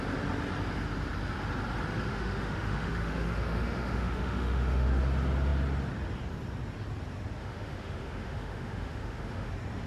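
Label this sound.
ambient rumble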